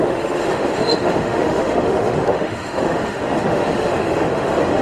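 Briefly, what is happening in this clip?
Crawler bulldozer working, its engine running under load while the steel tracks clank and squeak.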